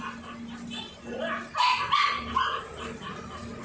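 A dog barking a few quick times about halfway through, over a steady low hum.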